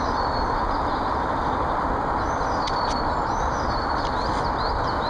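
Small birds chirping and calling again and again over a steady outdoor hiss, with a single brief click about three seconds in.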